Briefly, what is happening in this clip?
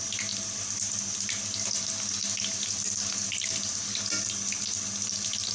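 Rolls deep-frying in hot oil: a steady bubbling crackle of many small pops, while a wire skimmer turns them in the pan.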